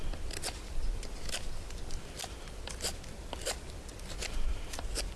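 Knife blade shaving thin curls down a wooden stick to make a feather stick: a run of short, sharp scraping strokes, roughly two a second.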